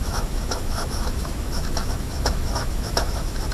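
A pen writing on lined notebook paper: faint, irregular scratching strokes as words are written out.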